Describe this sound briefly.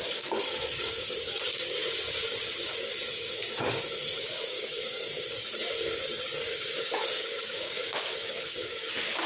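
Kitchen work at the stove: utensils clinking.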